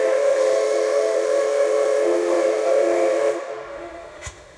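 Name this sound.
steam whistle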